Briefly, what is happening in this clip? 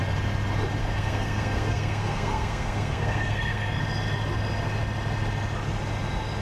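1947 Ford street rod heard from inside the cabin while driving.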